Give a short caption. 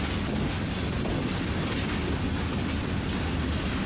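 Freight train of loaded flatcars rolling past: a steady rumble of steel wheels on rail, with scattered light clicks as the wheels pass over the track.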